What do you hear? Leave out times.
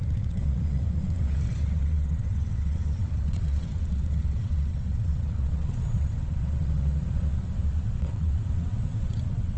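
Steady low rumble of heavy road traffic: a long column of motorcycles riding past together with cars and trucks on the avenue.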